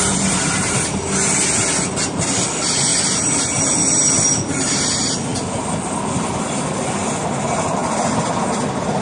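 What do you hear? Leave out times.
Rhaetian Railway metre-gauge electric train approaching and passing on a curve, wheels running on the rails with a high squeal from the curving track.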